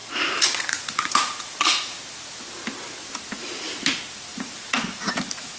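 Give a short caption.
Scattered light clicks and taps of hard plastic as a GoPro curved adhesive mount is handled and pressed against a motorcycle helmet shell.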